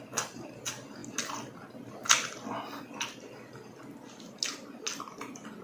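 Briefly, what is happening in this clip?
Close-up eating sounds of a person chewing braised tuna jaw with the mouth open: wet smacks and clicks at irregular intervals.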